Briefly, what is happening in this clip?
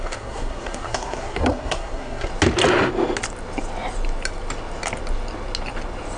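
Eating at a table: small clicks, knocks and scrapes of a knife and dishes.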